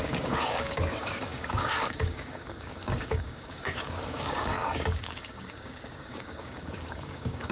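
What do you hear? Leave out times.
A wooden spoon stirring minced meat and potato pieces through freshly added water in a pot.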